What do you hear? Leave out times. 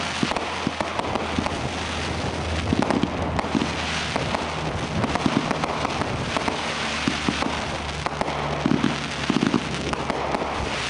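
Professional fireworks display firing continuously: a dense run of shots and crackling star bursts, with many sharp bangs throughout and no break.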